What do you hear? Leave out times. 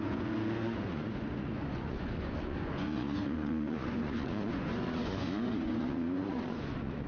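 Supercross dirt bike engines racing, revving up and down over and over, with more than one bike heard at once at times.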